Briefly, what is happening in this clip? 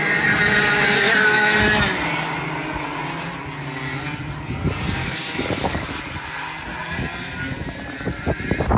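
Racing kart engines revving up and dropping off as a field of karts laps the circuit, the pitch rising and falling through the corners.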